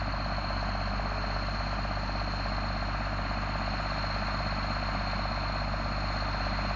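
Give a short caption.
Case MX 110 tractor's diesel engine running steadily as it works across the field spreading slurry through an umbilical hose, growing slightly louder as it approaches.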